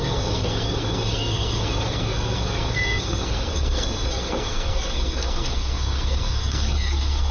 Fisksätra Marina - Au vent sur le Ponton